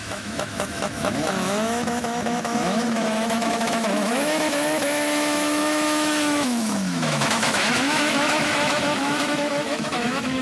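Turbocharged front-wheel-drive drag hatchback doing a burnout: the engine is held at high revs while the tyres spin and squeal, the revs drop away about six and a half seconds in, then pick up again, rising and falling.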